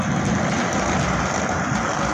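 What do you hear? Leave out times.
Model train running on its track: a steady motor hum and wheel noise with scattered clicks.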